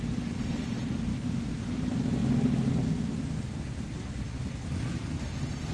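Engines of several classic cars idling as they crawl forward in a queue: a deep, steady rumble that swells briefly about two and a half seconds in.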